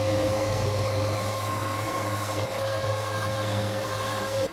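Festool random orbital sander running steadily against an epoxy-coated wooden kayak hull, with the steady drone of a vacuum dust extractor drawing through the sander's hose; the noise stops abruptly near the end.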